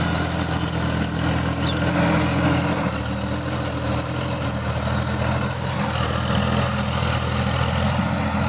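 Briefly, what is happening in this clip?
Sonalika DI-50 RX Supreme tractor's diesel engine running steadily under load as it drives a rotavator through the soil.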